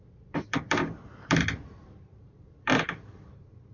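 Bed covers rustling in about five short bursts as someone shifts under a duvet.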